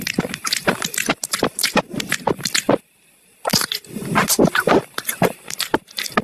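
Chocolate Labrador chewing a raw meaty bone: a fast run of crisp crunches and cracks, broken by a short silent gap about halfway through.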